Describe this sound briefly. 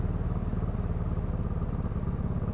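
Yamaha SR400's single-cylinder four-stroke engine running through a Goods Tapered Corn slip-on muffler while riding.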